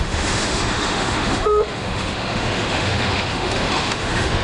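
Radio-controlled short course trucks racing on a dirt track: a steady mix of motor noise and tyres on dirt, with a brief beep a little under two seconds in.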